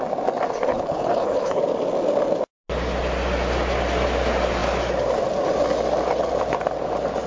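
Skateboard wheels rolling over street pavement, a steady grinding rush. It drops out for a moment about two and a half seconds in, and after that a low engine hum of nearby traffic runs underneath until near the end.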